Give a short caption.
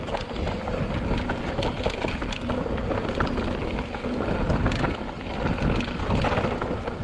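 Mountain bike riding fast down a rocky dirt singletrack: steady tyre noise on the dirt with frequent knocks and rattles from the bike over rocks and roots, and wind buffeting the camera microphone.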